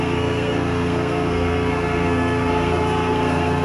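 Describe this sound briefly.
Seoul Subway Line 3 train running at a steady speed, heard from inside the car: a continuous rumble of wheels on track with a steady hum over it.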